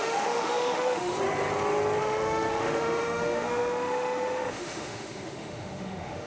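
Cars running side by side at highway speed: an engine's drone climbs slowly in pitch under throttle over heavy wind rush, then eases off and gets quieter about four and a half seconds in.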